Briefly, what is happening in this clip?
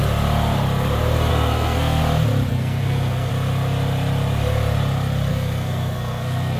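Side-by-side UTV engine working in four-wheel drive as the machine crawls through deep mud ruts.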